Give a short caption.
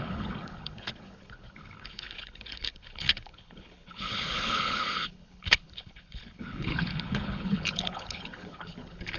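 Scuba regulator breathing underwater: a short hissing inhale through the regulator.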